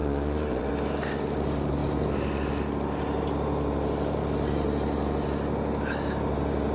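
Fishing boat's engine running steadily: a constant low drone with several fixed hum tones.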